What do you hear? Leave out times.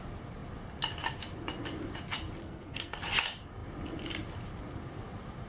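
Small metal parts clicking and clinking as a drill bit with a stop collar and the parts of an aluminium drilling jig are handled and fitted together.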